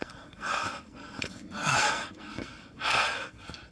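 A person breathing heavily close to the microphone: three loud breaths, roughly a second and a quarter apart.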